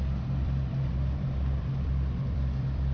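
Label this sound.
boat engine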